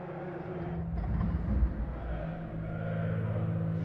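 A low, steady rumble with a held hum, slowly growing louder.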